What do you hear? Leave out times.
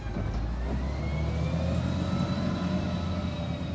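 SD300 wheel loader's diesel engine working under load: it runs steadily.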